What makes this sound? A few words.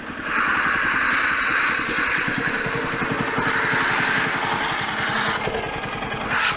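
sawmill engine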